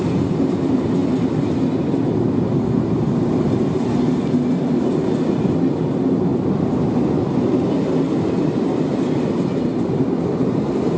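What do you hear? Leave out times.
SNCF Corail passenger coaches rolling past along the platform: a steady, loud rumble of steel wheels on rail with faint clicking over the rail joints.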